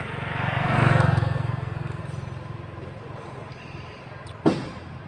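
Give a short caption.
A vehicle passing on the road.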